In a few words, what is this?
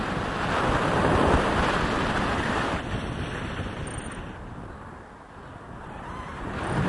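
wind noise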